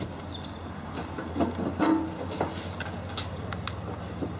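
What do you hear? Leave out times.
Scattered light knocks and clicks of hands handling a car's loosened front wing panel.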